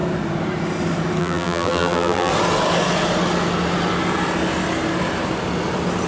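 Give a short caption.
Docked passenger ship MV Permata Obi's engines running with a steady low hum, under a crowd's murmur.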